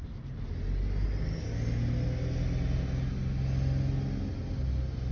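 A car engine running close by, its low hum growing louder about a second in and shifting slightly in pitch as it pulls along.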